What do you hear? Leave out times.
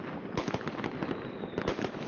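Large fireworks display: a continuous barrage of shells launching and bursting, a dense run of bangs and crackle.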